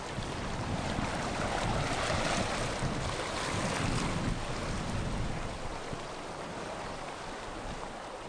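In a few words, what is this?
ocean waves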